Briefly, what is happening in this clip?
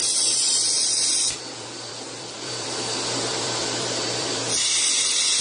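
Miele Complete C3 Powerline canister vacuum running on its max setting, a steady rush of air with a high whine.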